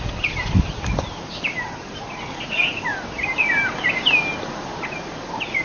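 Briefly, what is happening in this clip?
Several small birds chirping, many short quick chirps overlapping throughout, faint.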